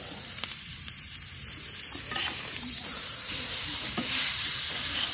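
Fish shallow-frying in hot oil in a black pan, a steady sizzle, with a metal spatula scraping and turning the fish a few times.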